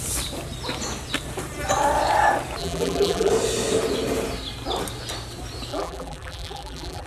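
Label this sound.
farm animal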